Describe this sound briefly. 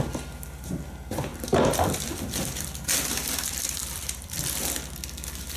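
Kittens scrambling through and pouncing on a fabric play tunnel: irregular rustling and crinkling, with scattered thumps and scrabbling of paws.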